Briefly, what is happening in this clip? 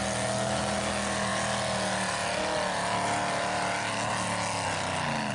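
Lifted mud trucks' engines revving hard as they drive through a mud pit, the pitch falling and climbing again with the throttle.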